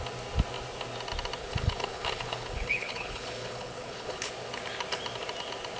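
A cloth dragged and handled by a young chimpanzee on dry dirt and grass: scattered soft rustles and light ticks, with a couple of dull thumps in the first two seconds.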